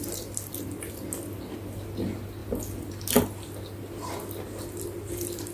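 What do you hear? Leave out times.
Close-up eating sounds of someone eating egg biryani by hand.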